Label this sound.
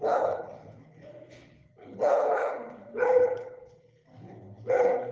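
dog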